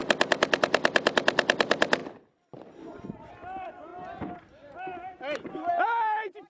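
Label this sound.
machine gun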